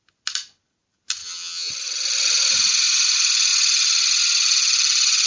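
Hurricane balls, two glued metal balls, spinning fast on a glass mirror. After a short click, a high-pitched whirring hiss starts suddenly about a second in, grows for about a second, then holds steady.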